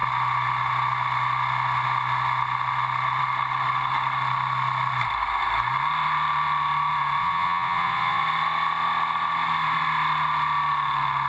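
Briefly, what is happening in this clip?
Ducati Sport 1000's air-cooled L-twin engine running under way.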